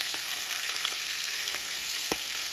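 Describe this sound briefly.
Whole fish shallow-frying in hot oil in a pan.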